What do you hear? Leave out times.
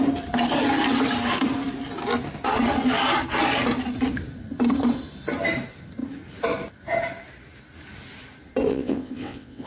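Metal slotted spoon scraping and knocking against a steel pot while meat is stirred in its cooking broth, with clinks of a glass pot lid.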